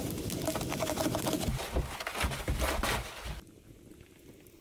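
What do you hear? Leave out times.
Hand work with wood and tools.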